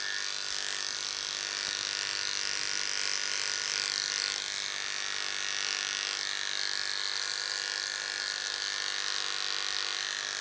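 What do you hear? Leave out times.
A few clicks.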